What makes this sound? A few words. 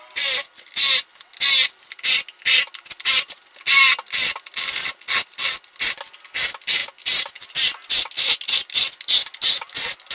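cordless drill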